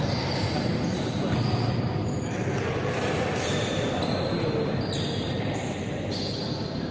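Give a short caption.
Indoor volleyball game in an echoing sports hall: players' voices and calls, with thuds of the ball being hit and bouncing and shoes squeaking on the wooden court.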